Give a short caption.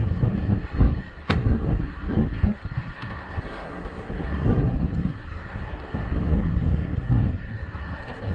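Wind buffeting the action camera's microphone in uneven gusts, over a steady faint hum.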